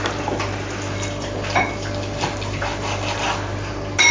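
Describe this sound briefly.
Kitchen knife slicing a stuffed roast chicken on a plastic cutting board, with small taps and scrapes over a steady low hum.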